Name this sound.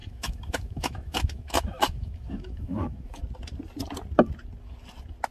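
tuna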